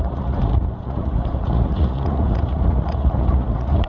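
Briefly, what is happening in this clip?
Mountain bike ridden fast down a dirt forest trail, heard from a camera mounted on the bike: steady wind noise on the microphone over tyre rumble, with frequent small knocks and rattles as the bike goes over bumps and roots.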